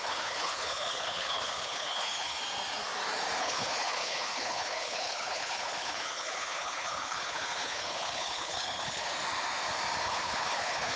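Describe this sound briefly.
Corded electric drill running as it bores into a palm trunk.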